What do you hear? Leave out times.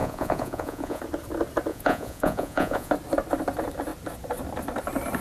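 Screws being hand-driven with a nut driver into a sheet-metal blower cover on a plastic dryer blower housing: faint scattered clicks, ticks and scraping.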